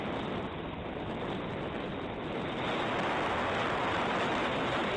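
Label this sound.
wind noise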